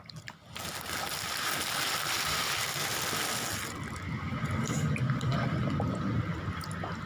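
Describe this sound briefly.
White catfish feeding on pellets at the pond surface: many small wet pops, slurps and drips as they gulp food from the water.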